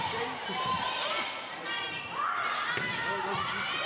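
Volleyball rally in a gymnasium: several sharp hits of the ball, the sharpest about three seconds in, among high voices of players and spectators shouting and calling over crowd noise, echoing in the hall.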